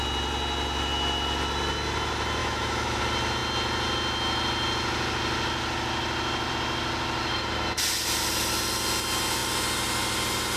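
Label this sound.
truck engine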